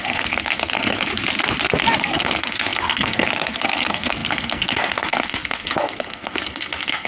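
Bonfire of dry palm fronds and brush burning hard, with dense, rapid crackling and sharp pops.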